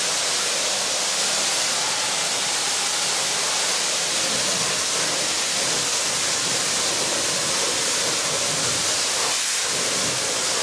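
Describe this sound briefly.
Pressure-washer wand spraying high-pressure water against the body of a John Deere combine harvester: a steady hiss.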